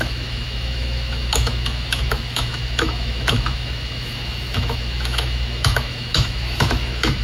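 Typing on a computer keyboard: irregular key clicks, a few louder keystrokes about two-thirds of the way through, over a low steady hum.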